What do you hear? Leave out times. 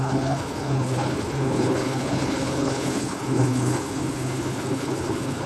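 John Deere 7450i self-propelled forage harvester running under load as it chops grass and blows it into a silage wagon, with the tractor pulling the wagon running alongside. A loud, steady low drone with wavering whining tones above it as the machines pass close by.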